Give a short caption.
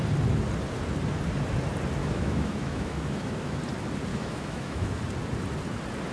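Heavy rain falling steadily, with several bursts of low rumbling.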